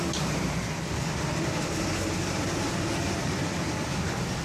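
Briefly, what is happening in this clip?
Four-cylinder inline MWM 4.12 TCE diesel (150 hp) of an Agrale MA 8.5 bus running with a steady low drone. There are a few hisses of compressed air from the bus.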